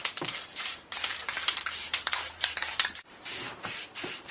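Aerosol can of gloss clear coat hissing in a rapid string of short spray bursts. After about three seconds the bursts become separate puffs with brief gaps between them.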